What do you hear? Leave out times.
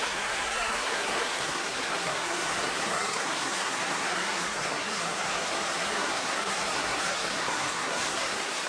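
Small mountain creek rushing over rocks and riffles: a steady, loud rush of water whose tone shifts a few times.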